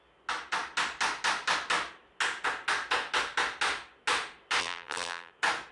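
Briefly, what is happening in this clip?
Hammer striking the plastic corner joints at the top of a steel clothes-drying stand to seat them on the tubes.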